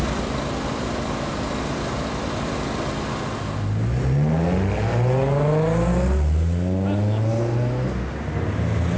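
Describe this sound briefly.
Race car engine under hard acceleration.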